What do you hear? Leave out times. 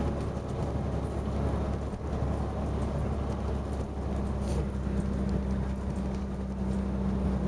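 Dennis Arrow double-decker bus engine thrashing under load, heard from inside the saloon.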